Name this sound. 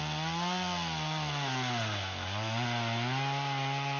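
chainsaw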